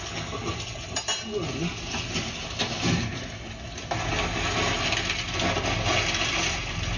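Rustling and light knocking as harvested vegetables and sacks are handled and tipped out onto a cloth, getting denser about three and a half seconds in.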